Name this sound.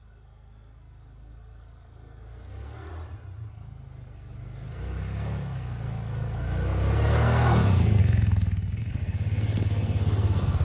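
ATV engine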